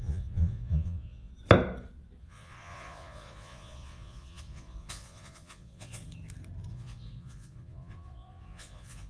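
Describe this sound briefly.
Plastic film crinkling and tearing as a kitchen knife slits it open and hands peel it back off a pressed sheet of potato dough. Scattered sharp clicks and knocks run through it.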